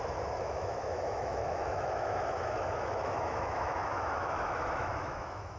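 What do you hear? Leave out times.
Jet engine noise of a Boeing 737-800's CFM56 turbofans as the airliner moves along the runway.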